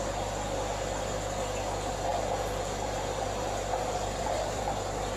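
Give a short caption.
Aquarium equipment running: a steady low hum with an even hiss of moving water and air.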